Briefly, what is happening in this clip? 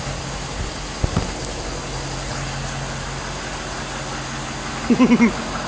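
Ford F-550's Power Stroke V8 turbo-diesel idling quietly and steadily, a low even hum.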